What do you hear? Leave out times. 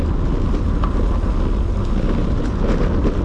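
Wind rushing over the microphone with tyre and road noise from a bicycle on a fast descent, a steady low roar.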